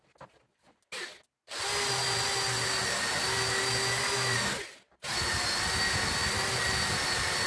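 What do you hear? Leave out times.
Corded drill spinning a wire wheel brush against a rusty steel file, scrubbing off rust.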